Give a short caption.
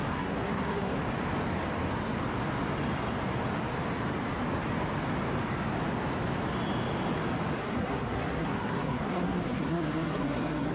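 A diesel locomotive's engine droning as the train approaches.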